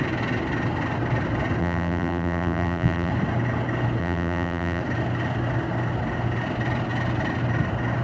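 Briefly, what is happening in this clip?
Purse-seine fishing boat's diesel engine running with a steady low hum as the boat pulls away from the quay.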